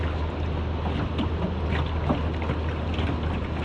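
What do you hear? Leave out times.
Wind on the microphone and water lapping against a jon boat's hull, with many short splashes or ticks over a steady low hum.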